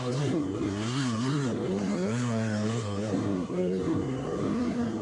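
2020 Yamaha YZ125X two-stroke single-cylinder engine revving up and down over and over as the dirt bike is ridden over rough trail, its pitch climbing and falling roughly once or twice a second.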